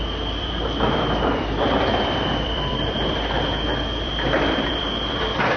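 Construction-site noise: a steady high-pitched whine over a rumble of machinery and wind, with a few swells of broader noise.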